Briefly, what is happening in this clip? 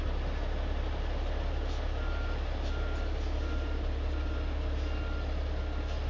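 Heavy rotator tow truck's diesel engine running steadily.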